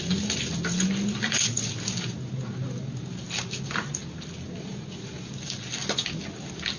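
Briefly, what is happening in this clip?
Hands squeezing and crumbling wet, water-soaked soap in a plastic tray of water: soft squishing with sharp crackling clicks.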